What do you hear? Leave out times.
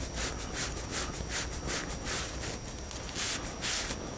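Cloth rubbing along a coiled fork spring as it is wiped clean of oil.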